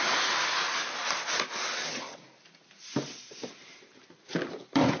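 Rustling and rubbing of a long cardboard mailing tube being handled for about two and a half seconds, followed by a few scattered knocks, the sharpest about four and a half seconds in.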